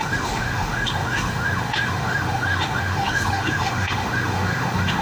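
Helmeted guinea fowl calling with a rapid, even run of short repeated notes, about five a second, with a few sharp clicks over it.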